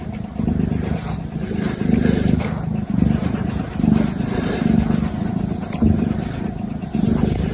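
Domestic cat purring faintly, in slow swells about once a second.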